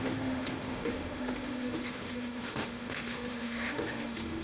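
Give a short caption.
Forearms knocking against the stick arm of a homemade old-tyre martial-arts dummy in arm-blocking drills: about seven sharp, irregular knocks.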